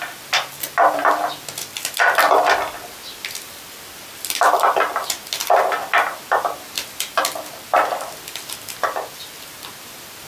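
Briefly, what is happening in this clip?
Fresh green beans being trimmed and cut by hand with a small knife.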